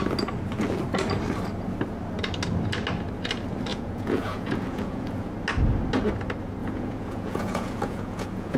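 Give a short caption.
Irregular small metallic clicks and knocks of screws and the chair's steel backrest bracket being handled as the screws are fitted by hand.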